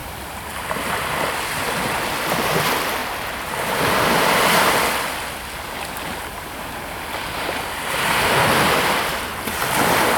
At the beach, sound of the Waves
Zoom H2n MS+XY